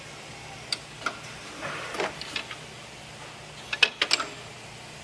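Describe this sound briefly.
Semi-automated assembly fixture working: its tooling head closes down onto the part and its clamps engage, giving a series of sharp clicks and clunks over a steady machine hum.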